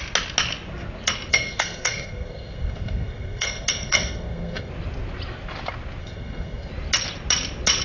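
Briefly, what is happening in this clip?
Hammer striking a steel chisel to knock old mortar out of the joints of a stone wall.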